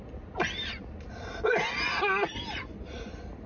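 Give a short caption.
A man coughing hard in about five separate fits, choking because a salad crisp went down the wrong pipe.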